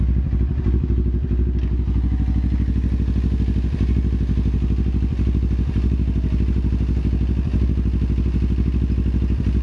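Motorcycle engine running steadily at an even, unchanging pitch.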